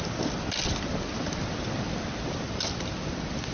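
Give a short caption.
Small wood campfire crackling.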